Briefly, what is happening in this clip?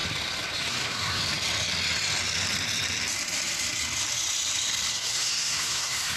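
Battery-powered Tomy motorised toy engine (Lady) running on plastic track, its small electric motor and gears whirring under the rattle of its wheels and the trucks it pulls.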